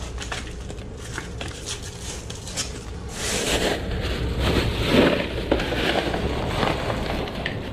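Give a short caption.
Plastic trash bags and foil party decorations being rummaged through and handled.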